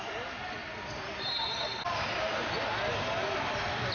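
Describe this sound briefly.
A basketball dribbled on a hardwood court, with many voices of players and spectators echoing in a large gym.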